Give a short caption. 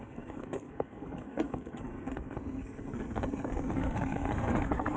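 Electric mountain bike riding down a dirt downhill trail: wind buffeting the action camera's microphone in a heavy rumble over the rattle of the bike and tyres on rough ground, with scattered clicks and knocks from bumps.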